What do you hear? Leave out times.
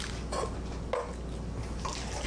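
Handling noises from plant packaging: a string of light clicks, taps and crinkles of a clear plastic cup and cardboard boxes being moved and set down.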